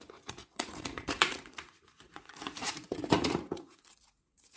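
Clear plastic blister packaging of an LED desk lamp being crinkled and pulled open by hand: a run of irregular crackles and snaps of stiff plastic, loudest a little past three seconds in.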